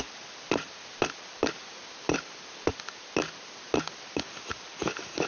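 A dull axe blade pressed along the side of a pine log, knocking and skipping against the wood in about a dozen short, sharp clicks, roughly two a second. The blunt edge cannot bite into the wood to shave it.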